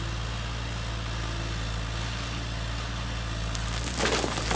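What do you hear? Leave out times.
Huina 1580 RC metal excavator running with a steady low drone as it digs.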